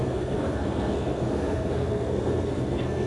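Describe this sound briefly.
An ATR 72-600 turboprop's Pratt & Whitney PW127M engine and propeller heard from inside the cabin as the aircraft rolls on the ground.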